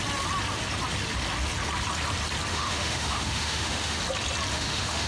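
Red pork chitterlings deep-frying in a large pan of hot oil: a steady bubbling sizzle.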